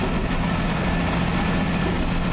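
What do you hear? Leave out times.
Diesel railcar heard from inside the passenger cabin, its engine and wheels on the rails making a steady low drone as the train travels.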